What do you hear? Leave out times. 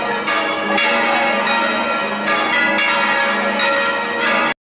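A peal of several church bells ringing from a cathedral's bell towers, strike after strike overlapping with long ringing tones.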